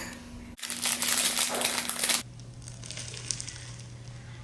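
A voice trails off, falling in pitch. About half a second in comes a burst of crinkling and crumpling that lasts about a second and a half, then it cuts to quiet with a faint steady low hum.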